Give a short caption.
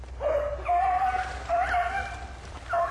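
Hunting beagles baying on a rabbit's trail: a run of about ten drawn-out bawls, coming in quick bunches with short gaps between.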